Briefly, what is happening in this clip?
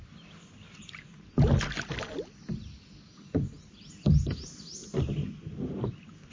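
Irregular thumps and knocks against a kayak hull as a bowfishing arrow and the shot fish are hauled in by line to the side of the boat.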